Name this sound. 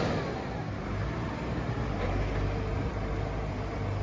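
tractor engine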